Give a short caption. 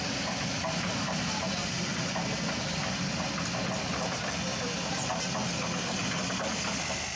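Kobelco SK200 hydraulic excavator working.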